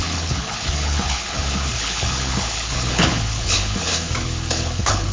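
Egg, garlic and onion with oyster sauce sizzling in a hot metal wok while a metal spoon stirs them. The spoon scrapes and clacks against the pan several times in the second half.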